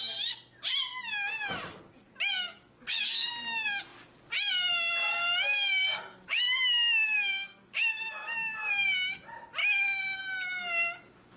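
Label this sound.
puppy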